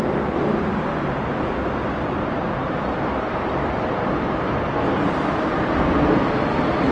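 Tobu 70000-series electric train rolling slowly along the track, a steady rumble that grows a little louder about five and a half seconds in.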